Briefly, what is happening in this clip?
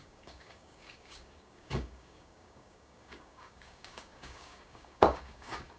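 Several knocks and taps as a white floor strip is pushed and pressed into a gap in a laminate floor, to click it into place.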